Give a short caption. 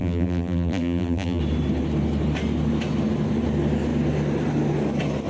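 Bangladesh Railway intercity passenger coaches of a departing express rolling past, wheels clacking over the rail joints.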